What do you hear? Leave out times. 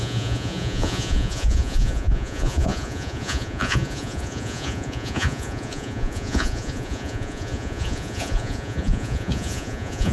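A spatula stirring spaghetti squash strands through a thick, wet tomato sauce in a speckled enamelware roasting pan: wet squelching, with irregular knocks and scrapes against the pan.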